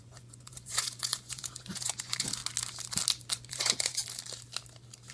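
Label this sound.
card pack wrapper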